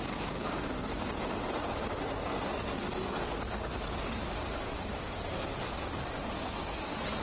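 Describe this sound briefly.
Autorack freight cars rolling past close by: a loud, steady rumble and rattle of steel wheels on the rails.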